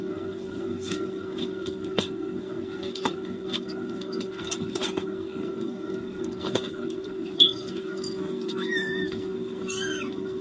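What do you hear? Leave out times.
Very young kittens mewing.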